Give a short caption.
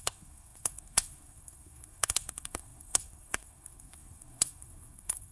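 Campfire of small sticks crackling.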